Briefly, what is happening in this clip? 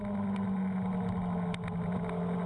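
Honda CBR929RR's inline-four engine under way at speed, its pitch climbing and falling as it accelerates and backs off.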